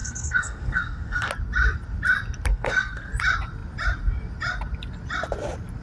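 A bird calling over and over in a steady series of short, faint notes, about two a second.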